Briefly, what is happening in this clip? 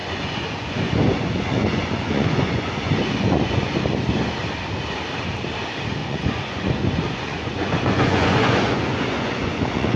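Freight train passing at speed close by.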